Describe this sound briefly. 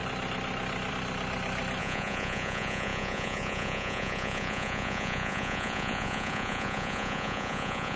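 Kubota M6040 tractor's diesel engine idling steadily.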